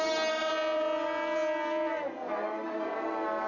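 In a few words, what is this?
suona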